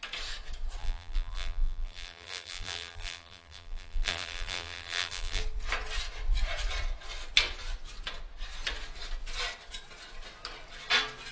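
Metal spatula scraping and sliding across the oiled steel top of a Blackstone griddle in many quick, uneven strokes as the oil is spread out, over a low rumble.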